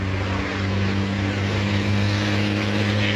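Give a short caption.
Road traffic running steadily.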